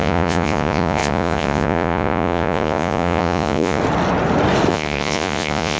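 Steady outdoor rush of a city river mixed with urban traffic noise, with scattered small clicks and one louder click about four seconds in.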